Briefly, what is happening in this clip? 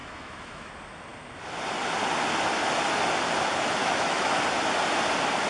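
Shallow river water rushing over rocks in a steady loud rush.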